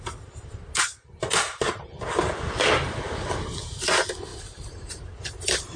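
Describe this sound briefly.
Plastic retaining clips of a Toshiba Satellite C855D laptop's screen bezel snapping loose as a plastic pry tool is worked along the seam: irregular sharp clicks and snaps, some louder ones coming in quick clusters.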